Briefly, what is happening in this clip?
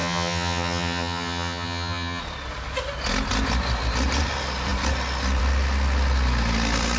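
Mack tanker truck's diesel engine running and revving as it pulls away.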